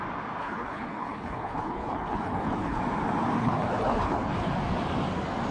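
Road traffic noise: a steady rushing that swells about three to five seconds in, as a vehicle passes.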